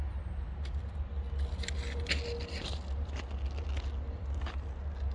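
Freight train cars rolling away on the rails: a steady low rumble with scattered metallic clicks and scrapes from the wheels, busiest between about a half and four and a half seconds in, and a brief squeal about two seconds in.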